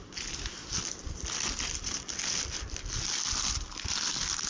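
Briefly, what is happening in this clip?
Plastic bubble wrap and clear packing bags crinkling and rustling as jewellery is unwrapped by hand.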